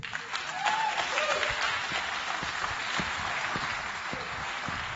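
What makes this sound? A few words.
applause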